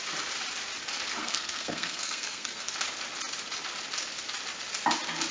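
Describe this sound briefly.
A buttered sandwich frying in a nonstick skillet: a steady, even sizzle, with a few light knocks of a spatula against the pan.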